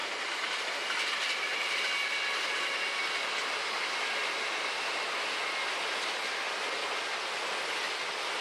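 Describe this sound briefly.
An electric train on the Hokuriku Main Line passing by on the tracks.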